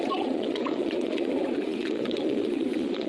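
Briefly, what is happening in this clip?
Steady wash of sea surf.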